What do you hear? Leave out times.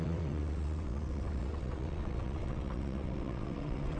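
Freightliner Classic XL semi truck's straight-piped diesel engine running loud and steady.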